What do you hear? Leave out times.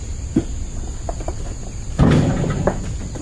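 Insects droning steadily on one high note.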